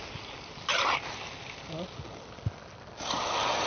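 Pig blood cubes and Chinese chives stir-frying in a large wok: steady sizzling, with a metal ladle scraping across the wok once about a second in. The sizzle turns suddenly louder about three seconds in.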